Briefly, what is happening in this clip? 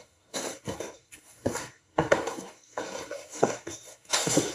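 Objects being handled and set down on a table.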